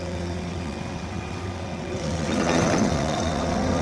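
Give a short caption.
Doosan DX420 excavator running, its diesel engine and hydraulics working as the tunneling boom and arm move, with a steady humming drone.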